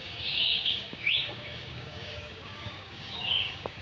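Birds chirping in a few short calls: one about half a second in, a quick rising one just after a second, and another near the end, over a faint low background rumble.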